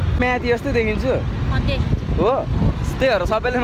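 Speech: a young man talking, over a low steady rumble.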